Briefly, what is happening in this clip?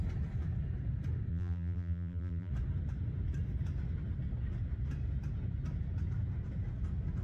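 Freight train of covered hopper cars rolling past: a steady heavy rumble of the wheels on the rails with rapid clicking of wheels over the rail joints.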